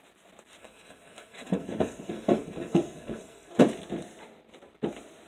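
A kitchen knife sawing through a baked pizza's crisp crust onto the cardboard box beneath, in a string of irregular crunching strokes. The strokes are faint at first and louder from about one and a half seconds in.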